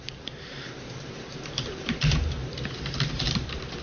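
Computer keyboard keystrokes: scattered taps, with a quicker run of keys about two seconds in.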